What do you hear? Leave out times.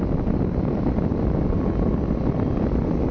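Steady road and engine noise of a moving car, heard from inside the cabin.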